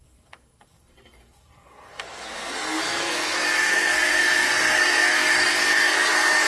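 The cooling fan in the airgun compressor's power-supply converter starts up as the unit is plugged in. A click about one and a half seconds in, then a whir that swells over a second or two and settles into a steady hum with a high whine.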